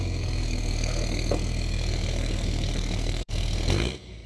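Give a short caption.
Cummins 24-valve turbo diesel engine in a pickup idling steadily, heard from near the exhaust.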